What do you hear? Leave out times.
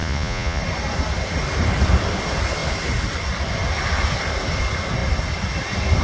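Twin-engine jet airliner's engines running behind the runway-end fence, a steady rush of jet blast with a faint thin whine and a heavy low rumble buffeting the microphone.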